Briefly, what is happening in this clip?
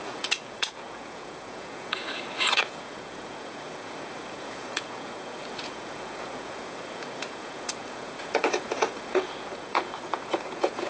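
Scattered sharp clicks and clacks of hard plastic and metal as a disassembled Xbox One controller is handled and a screwdriver bit is taken from a plastic bit case.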